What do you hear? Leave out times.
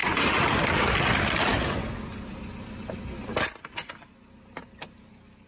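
Steel mesh drive-on ramp being lifted and swung up by hand.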